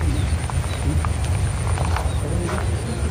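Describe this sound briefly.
Footsteps on a dirt path, heard as scattered soft irregular steps.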